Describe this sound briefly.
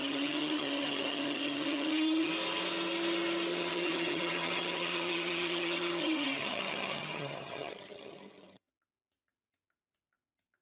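Bench-mounted angle grinder with a sanding disc, used as a disc sander.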